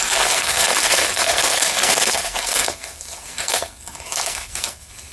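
Clear plastic bag crinkling as hands rummage in it for dried craft moss: a dense run of crinkling for about three seconds, then scattered softer crackles with one sharp crackle in the middle.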